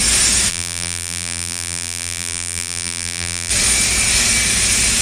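Steady, loud mechanical drone of heavy machinery running, a constant rushing noise over a throbbing low rumble.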